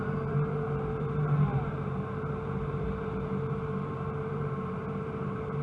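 Excavator's diesel engine and hydraulics running inside the cab, with a steady whine over the engine note. The engine swells briefly about one and a half seconds in as the loaded bucket is swung and dumped into a dump truck.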